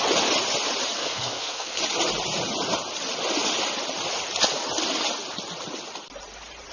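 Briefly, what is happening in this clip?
Water splashing and running as a young Asian elephant wades and rolls in a shallow muddy river.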